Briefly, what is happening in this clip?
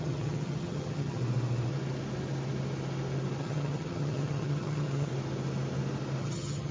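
TIG welding arc buzzing steadily.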